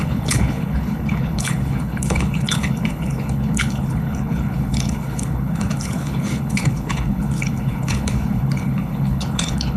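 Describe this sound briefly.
Close-up chewing and mouth sounds of a person eating rice and ham, with scattered sharp clicks and taps of a plastic fork and spoon in a plastic food container, over a steady low hum.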